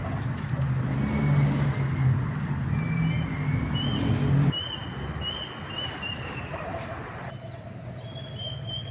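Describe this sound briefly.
Insect and frog chorus.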